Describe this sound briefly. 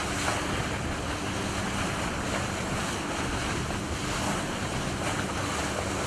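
Wind buffeting the microphone and water rushing past a moving motorboat.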